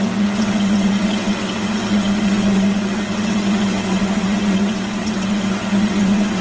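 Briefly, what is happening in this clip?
Electric spindle motor of a Myford lathe milling attachment running steadily at speed, driving a 6 mm four-flute end mill.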